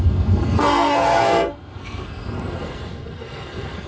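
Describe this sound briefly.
Long Island Rail Road diesel locomotive horn.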